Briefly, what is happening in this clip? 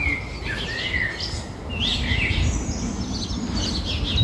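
Small birds chirping.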